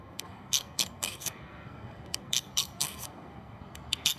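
A small hand file scraping along the steel blade of a folding knife: about a dozen short rasping strokes, a few at a time with short pauses between, sharpening the edge.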